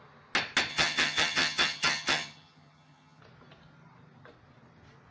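A hammer striking in a quick run of about nine blows, roughly five a second, each with a short metallic ring, stopping about two seconds in. The blows are knocking the rusted end cap loose from an orange juicer's motor.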